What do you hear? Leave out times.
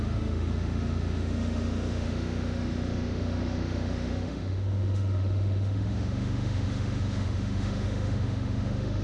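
CFMoto CForce 800 ATV's V-twin engine running as it rides a dirt trail, the engine note rising and falling with the throttle.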